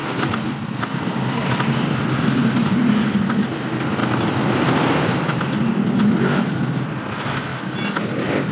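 A motor vehicle engine running, its rumble swelling and easing several times.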